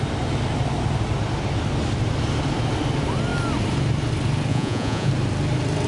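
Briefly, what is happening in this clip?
Steady low hum of an engine running.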